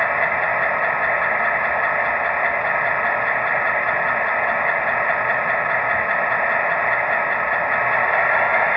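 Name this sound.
model locomotive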